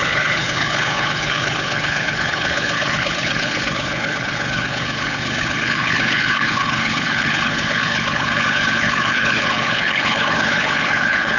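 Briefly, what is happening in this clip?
Freight train with distributed-power (LOCOTROL) diesel locomotives passing: the diesel engines run steadily and the wagons roll over the rails, under a steady high-pitched whine.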